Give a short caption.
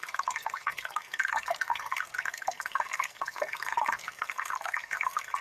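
Water trickling over stones in a small rocky mountain stream: a steady, busy babble of small drips and gurgles.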